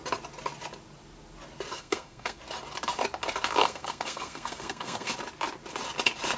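Scored cardstock box being pressed and re-creased by hand, its fold lines pushed inward: irregular crackling and rustling of stiff card, with a brief lull about a second in.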